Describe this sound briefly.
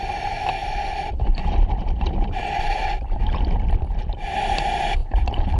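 A diver breathing underwater through a demand regulator.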